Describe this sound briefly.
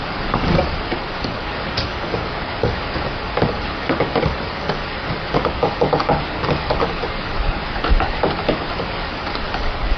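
Small birds, among them a great tit, pecking at seeds on a hard terrace floor.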